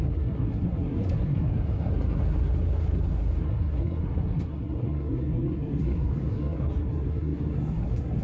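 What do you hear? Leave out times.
Scania L94UB bus heard from inside the passenger cabin while under way: its rear-mounted diesel engine and drivetrain give a steady low rumble, with a whine that rises and falls several times as the bus accelerates, shifts and slows.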